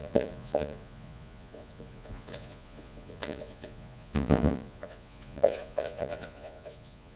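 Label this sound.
spatula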